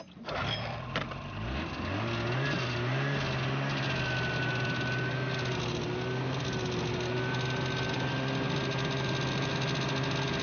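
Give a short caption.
Polaris snowmobile engine running as the sled travels across the ice.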